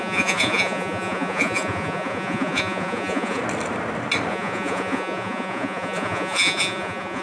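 Metal fork and spoon clinking against a ceramic plate while a fried bread patty is broken apart: a scatter of sharp clinks, the loudest two close together near the end, over a steady faint hiss.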